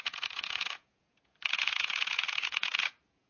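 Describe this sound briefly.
Fast typing on a Redragon K631 PRO SE mechanical keyboard.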